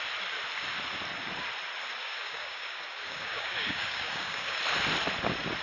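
Wind buffeting the microphone over the steady wash of Baltic surf on a sandy beach, the wind gusting harder near the end.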